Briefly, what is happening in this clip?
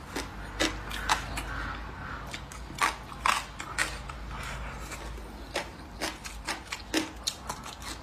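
A person eating with chopsticks close to the microphone.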